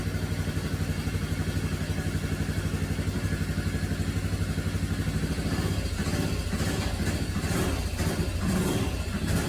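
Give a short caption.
A Can-Am side-by-side UTV engine running, revved up and down several times.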